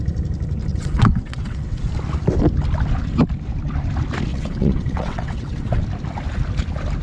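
Footsteps sloshing and squelching through the shallow water and mud of a flooded rice paddy, with a few sharper splashes, over a steady low wind rumble on the microphone.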